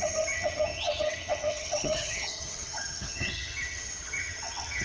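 Insects trilling with a steady high hiss, and a short chirping call repeated about four times a second that stops about two seconds in and comes back near the end.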